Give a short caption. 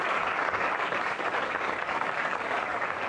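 Audience applauding, starting suddenly and holding steady.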